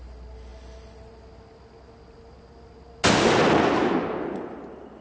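A single high-powered rifle shot about three seconds in, a sharp crack followed by a long rumbling echo that fades over about two seconds. The tannerite packed in the pumpkin target does not detonate: the shooters blame a bad mix.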